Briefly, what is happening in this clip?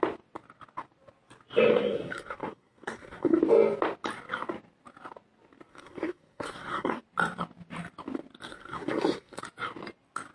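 Close-miked chewing and biting into food: irregular crunchy crackles and mouth clicks, with a few louder bites along the way.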